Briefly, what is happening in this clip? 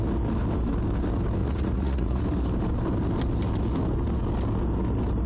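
Steady engine and road noise heard inside a moving Volkswagen Passat's cabin: a constant low rumble with a fainter hiss above it.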